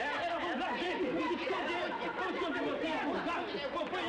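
Several men's voices shouting and talking over one another at once, a loud, unbroken tangle of overlapping speech.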